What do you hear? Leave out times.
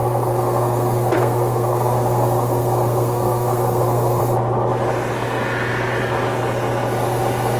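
Electric belt grinder running with a steady motor hum while a stainless steel muzzle brake is ground against the abrasive belt to cut its taper.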